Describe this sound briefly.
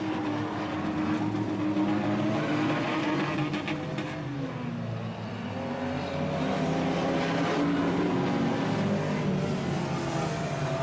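Several banger racing cars' engines running hard around the oval, their pitch rising and falling over and over as they accelerate and lift off.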